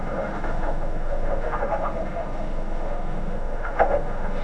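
A boat's engine running steadily, mixed with rushing wind and water noise, with a single sharp knock about four seconds in.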